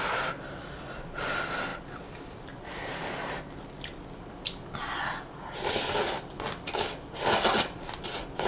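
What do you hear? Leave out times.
Close-miked eating sounds as someone eats udon.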